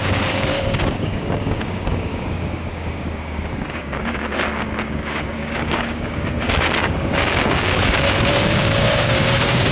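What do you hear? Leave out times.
2005 BMW K1200S inline-four engine running under way, its pitch rising and falling as the bike speeds up and slows, with wind noise buffeting the mounted camera's microphone.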